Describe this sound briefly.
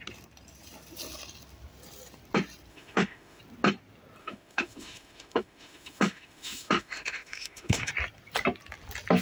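Dry brushwood being snapped and handled.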